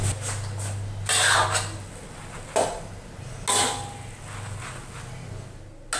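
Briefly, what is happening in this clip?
Metal spatula scraping and clanking against a wok as stir-fried rice vermicelli is tossed and turned: about a dozen separate strokes, over a low steady hum.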